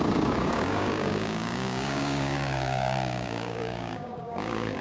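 Dirt bike engine revving hard under load on a steep climb. It makes a loud, buzzing drone whose pitch sags and rises.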